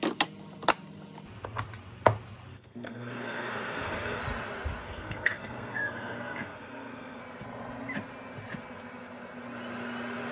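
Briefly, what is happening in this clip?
Plastic clicks and knocks as the vacuum cleaner's top cover is snapped shut.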